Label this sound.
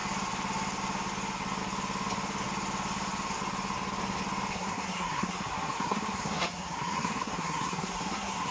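sawmill engine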